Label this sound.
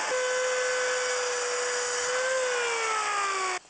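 power saw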